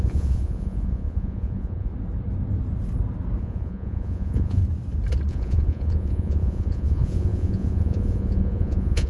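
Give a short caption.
Road and engine noise heard inside a moving car: a steady low rumble.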